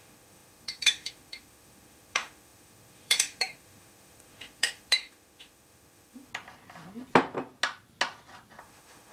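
A metal spoon clinking and scraping against a metal baking pan and a glass sauce jar while marinara is spread over pizza dough: irregular sharp clinks, about a dozen, the loudest a little past the middle.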